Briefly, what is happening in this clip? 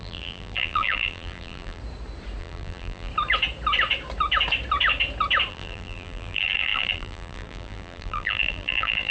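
Bold-striped tit-babbler (ciung-air coreng) calls.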